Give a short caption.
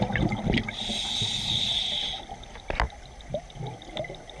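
Scuba diver breathing through a regulator underwater.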